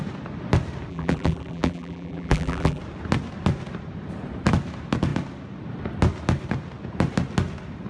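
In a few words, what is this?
fireworks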